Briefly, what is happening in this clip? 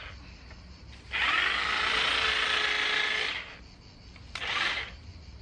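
Small corded electric chainsaw run in about ten short bursts while cutting weeds and leafy branches. Each burst starts with a rising whine as the motor spins up.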